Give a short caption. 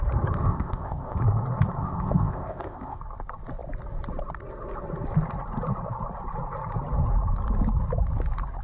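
Muffled underwater sound picked up by an action camera in its waterproof housing: a low rumble and sloshing of water that swells and fades, with many scattered clicks.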